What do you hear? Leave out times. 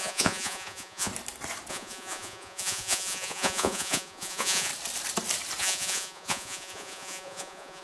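Paper booklets, bubble wrap and foam packing being handled as a boxed air fryer is unpacked.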